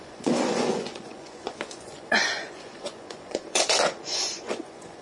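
Plastic takeaway food containers being handled: scattered rustles and a few sharp plastic clicks, the loudest cluster about four seconds in.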